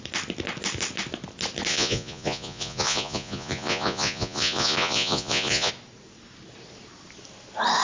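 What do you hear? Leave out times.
Fingers rubbing and working a man's ear during a head massage: a quick run of crackling clicks that stops suddenly.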